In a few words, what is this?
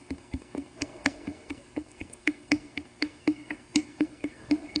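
liquid pouring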